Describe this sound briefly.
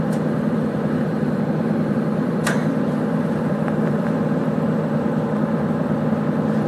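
Steady running noise of a moving train heard from inside the carriage, a low hum over an even rumble.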